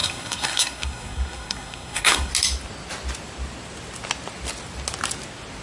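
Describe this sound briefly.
Small metal carburetor parts (screws, needles, small fittings) clicking and tapping as they are handled and set down on a shop towel. The light clicks are irregular.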